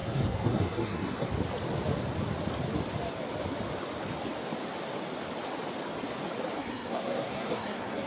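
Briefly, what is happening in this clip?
Floodwater rushing through a swollen stream: a steady, unbroken noise of running water.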